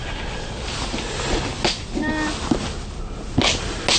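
Clear plastic tackle box being handled and opened, giving four sharp plastic clicks and snaps as its latches are undone, the loudest one near the end.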